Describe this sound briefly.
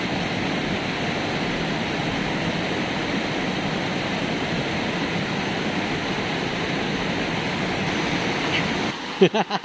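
River water pouring over a stepped concrete weir and churning in the pool below, a steady rush of white water.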